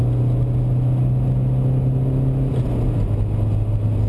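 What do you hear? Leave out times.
BMW 123d's twin-turbo four-cylinder diesel pulling hard under full acceleration, heard from inside the cabin.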